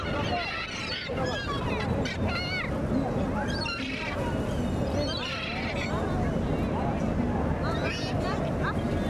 Istanbul, seagulls being fed at sunset
There is probably more people than seagulls in Istanbul. But here we have as many seagulls on one spot that uncountability is probably a good means of measure to define it as a huddle. They are being fed with chicken meat by a man obviously enjoying mastering the flying flock.